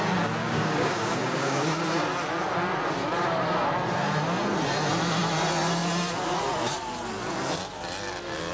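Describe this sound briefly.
125cc two-stroke motocross bikes racing, their engines revving up and down through the corners with the pitch rising and falling constantly.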